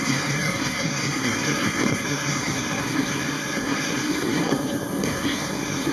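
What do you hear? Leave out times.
Autorack freight cars rolling past, a steady rumble of steel wheels on rail with a few short clanks.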